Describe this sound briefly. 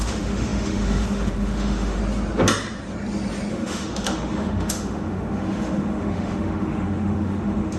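Hand-tool handling noises: small clicks, scrapes and rubbing as a screwdriver works on the soft top's metal front weatherstrip retainer, over a steady low hum.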